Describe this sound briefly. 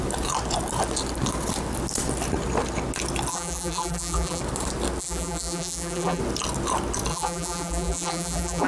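Close-miked chewing and biting of charred roast lamb.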